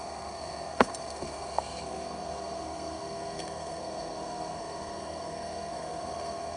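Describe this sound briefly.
Small outboard motor on an inflatable boat running at a steady speed with a droning hum.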